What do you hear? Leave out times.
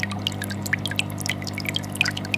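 Aquarium air bubbler sending up a stream of small popping bubbles over the steady low hum of a fish tank filter vibrating.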